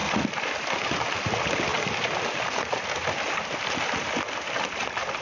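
Landslide on a mountainside: loose rock and debris tumbling down the slope, a steady, dense crackling clatter of many small impacts.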